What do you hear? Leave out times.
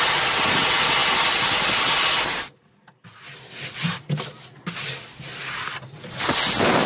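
Gas hissing out of a deep freezer's internal cooling pipe as it is flushed, spluttering against a hand held over the pipe's end and carrying oil out of the choked line.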